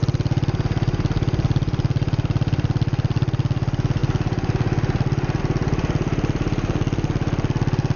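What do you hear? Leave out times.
Engine of the vehicle towing a wagon ride running steadily at an even pace, heard from one of the towed carts.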